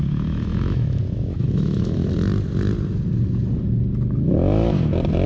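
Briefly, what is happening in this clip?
Off-road quad and dirt bike engines running and being revved up and down.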